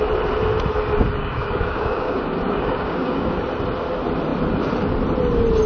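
Navee N65 500 W electric scooter riding along, its motor whining steadily over low road noise. Near the end the whine falls in pitch as the scooter slows, with a brief high squeal.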